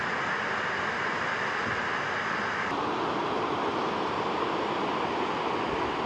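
Steady rushing of river water pouring over a row of low rock ledges in small cascades, with the brighter part of the hiss easing a little about two and a half seconds in.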